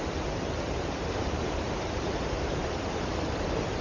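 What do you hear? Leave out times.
Dry Falls waterfall pouring, a steady, even rush of falling water.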